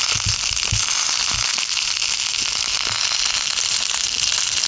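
Sausages sizzling and crackling in a steel frying pan over a small folding camp stove, a steady spitting hiss, with a few low thumps in the first couple of seconds.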